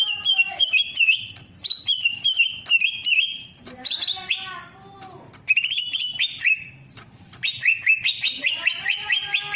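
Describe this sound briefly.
Greater green leafbird singing.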